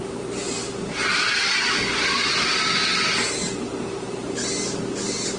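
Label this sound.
robot motor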